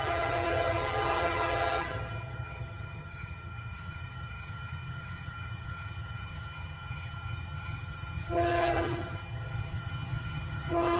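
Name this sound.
train horn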